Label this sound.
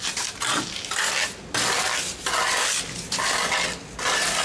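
trowel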